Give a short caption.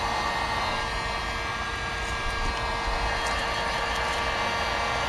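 A 1500-watt electric heat gun running steadily on high, its fan motor holding one constant tone over a blowing rush.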